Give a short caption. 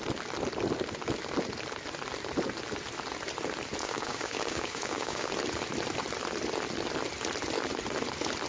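Heavy rain falling steadily, a dense spray of drops striking nearby surfaces.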